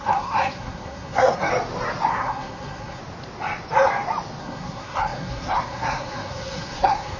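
A dog barking repeatedly, about a dozen short barks in uneven clusters, over a steady low background rumble.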